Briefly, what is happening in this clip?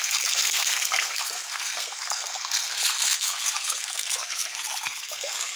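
Small spring-run woodland creek trickling steadily over its bed.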